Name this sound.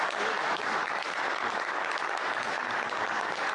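applause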